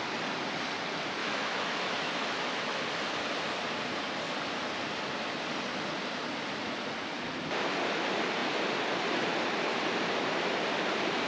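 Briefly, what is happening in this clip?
Rushing water of a fast-flowing mountain river, a steady hiss that steps quieter and louder a few times.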